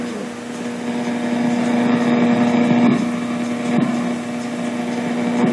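ICOM IC-7410 receiver in AM mode giving out shortwave static and hiss while it is tuned quickly up the 6 MHz band between stations, over a steady low hum. Three sharp crackles come about halfway through, a second later, and near the end.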